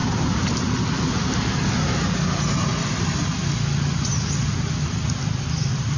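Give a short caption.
Steady low background rumble, with two faint, brief high chirps.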